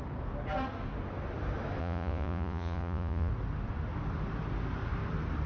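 Busy city street traffic: a steady rumble of engines and tyres.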